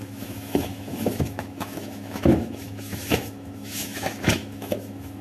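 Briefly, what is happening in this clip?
A thick paperback textbook handled on a wooden desk.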